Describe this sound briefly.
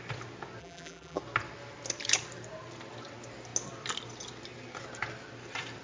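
Raw chicken pieces being set by hand into a pan over sliced onion rings: faint, scattered soft wet squishes and light taps. A low steady hum runs underneath.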